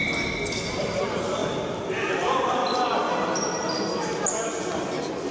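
Referee's whistle blown in a large gym: one long steady blast at the start that fades over about two seconds. It is followed by basketball game noise: a ball bouncing, short high squeaks and players' voices echoing in the hall.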